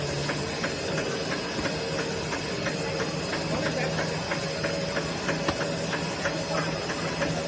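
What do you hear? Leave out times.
Clay brick-making machine running.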